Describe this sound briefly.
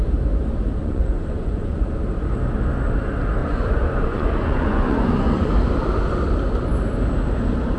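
City street traffic.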